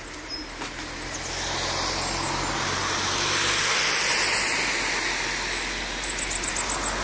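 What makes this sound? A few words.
vehicle engine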